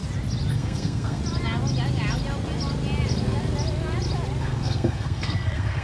Soundscapes > Urban
Chợ Mương Trâu Sáng 2023.04.17 - Morning Chợ Mương Trâu
Sound in Chợ Mương Trâu morning. Record use iPhone 7 Plus smart phone 2023.04.17 07:29
morning, market, sell, business